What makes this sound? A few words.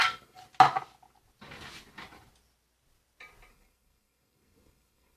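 utensil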